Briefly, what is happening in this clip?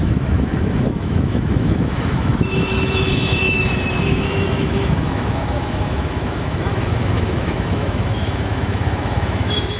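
Steady city traffic heard from a moving vehicle: a constant low engine and road rumble.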